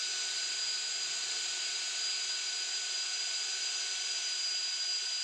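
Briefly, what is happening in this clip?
Kamolee cordless drill whining at one steady speed as its bit bores into a black plastic charger case.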